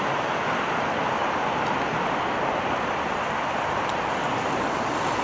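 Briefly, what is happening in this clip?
Steady, distant roar of a Boeing 777 freighter's twin jet engines as the aircraft moves along the runway.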